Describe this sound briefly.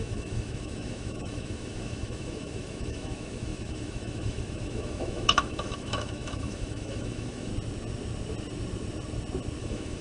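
Steady low room hum.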